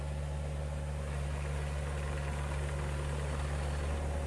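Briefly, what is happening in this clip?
Neuson 6003 RD mini-excavator's diesel engine running steadily.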